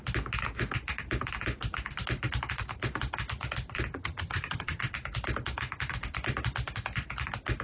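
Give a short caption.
Typing on a 65% mechanical keyboard fitted with lubed Holy Panda V2 tactile switches.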